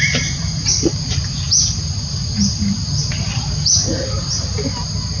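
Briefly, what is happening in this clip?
Forest ambience: a steady high-pitched insect drone.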